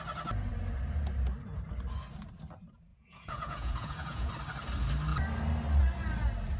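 An old Ford Pinto's starter cranks and the engine catches, revs briefly, then dies out about two and a half seconds in. It is cranked again, catches and revs with the gas pedal pumped: a hard-starting engine that keeps stalling.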